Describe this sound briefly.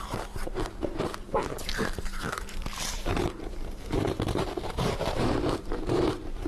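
Close-miked crunching, biting and chewing of crisp sugar-coated pastries, with a dense run of crackles in an even chewing rhythm.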